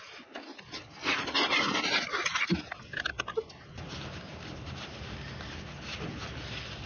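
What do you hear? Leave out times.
A Phillips screwdriver working the small screws of a boat's Flow-Rite drain plug housing: scattered clicks and scrapes of the tool on the screws.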